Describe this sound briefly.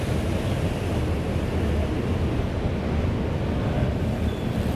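Several slingshot race cars' engines running together as the field circles the track, a steady loud drone filling an indoor arena.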